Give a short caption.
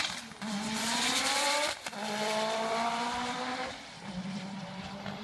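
Mitsubishi Lancer Evolution VIII's turbocharged four-cylinder on a drag-strip launch.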